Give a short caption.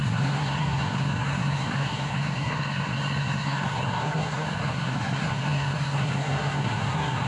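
2011 Dodge Ram 5500 bucket truck's engine idling steadily while the Altec AT37G boom is worked.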